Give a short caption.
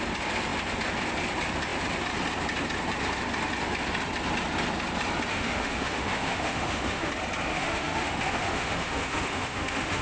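Multi-crop thresher running steadily while threshing paddy, its drum and blower fan making a loud, continuous, even machine noise with a constant low hum.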